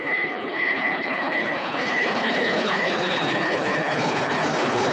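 Twin-engine jet airliner flying over on climb-out: a steady engine roar with a high whine that slowly falls in pitch.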